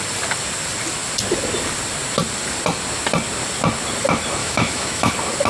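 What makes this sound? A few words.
hand tool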